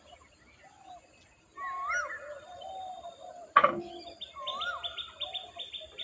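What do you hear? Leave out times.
Birds chirping and calling.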